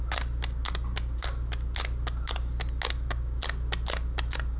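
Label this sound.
dust sticker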